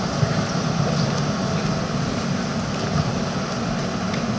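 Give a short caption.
Steady background hum and murmur of a press conference room, broken by a few soft knocks.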